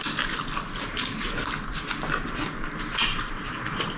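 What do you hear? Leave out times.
Whole spice grains being crushed by hand: a gritty scraping with many irregular sharp clicks.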